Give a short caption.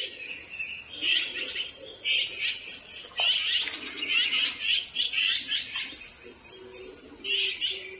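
A steady high-pitched insect chorus, with small birds chirping over it many times.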